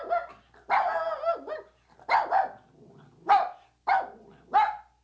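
A dog barking: about six pitched barks and yowls, the earlier ones drawn out and bending in pitch, the last three short and spaced about two-thirds of a second apart.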